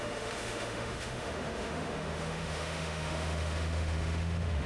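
Off-road 4x4's engine running under load as it pushes through a deep river ford, over the rush and splash of its bow wave. The steady engine hum grows louder, then drops away abruptly near the end.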